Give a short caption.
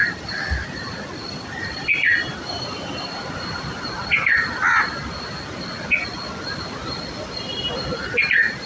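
Red-vented bulbul calling.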